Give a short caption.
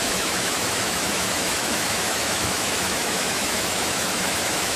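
Small waterfall: water pouring over a stone ledge in a steady, unbroken rush of white water.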